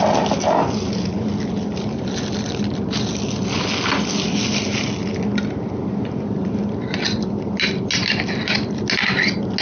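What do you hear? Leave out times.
A metal spoon scraping and clinking against a small ceramic bowl as thick yogurt is scooped out.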